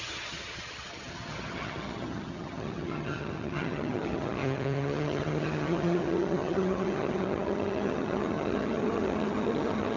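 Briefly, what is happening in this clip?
Metro train of the 81-540.2/541.2 type pulling away.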